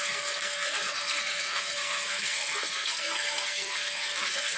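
A steady, even hiss like running water, with a faint steady hum under it.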